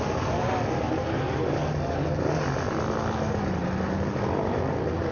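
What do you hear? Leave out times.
Several motorcycle engines revving at a drag-strip start line, their pitches rising and falling over each other.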